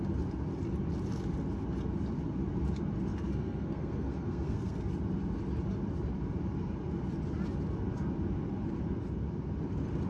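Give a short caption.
Boeing 737-800's CFM56-7B turbofan engines at taxi power, heard from inside the cabin over the wing: a steady, low engine rush that holds even without rising.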